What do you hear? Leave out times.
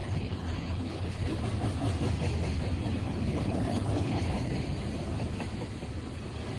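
CSX coal train's open-top coal cars rolling past, a continuous rumble of steel wheels on the rails with clickety-clack from the wheel trucks, swelling and easing in loudness now and then.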